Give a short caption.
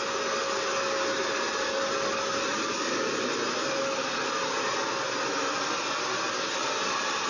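Hoover FloorMate Edge wet floor cleaner running, its suction motor giving a steady rushing noise with a constant whine.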